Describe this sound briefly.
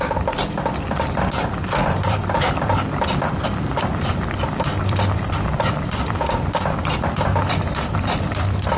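A metal spoon stirring and pressing pulp in a wire-mesh strainer set in a stainless steel pot of broth.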